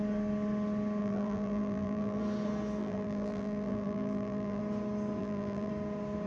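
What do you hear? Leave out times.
Inside a MAZ-203T70 trolleybus under way: a steady electric hum of several held tones, over road noise.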